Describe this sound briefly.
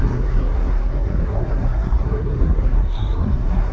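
Steady low rumble of a car driving: engine, tyre and wind noise.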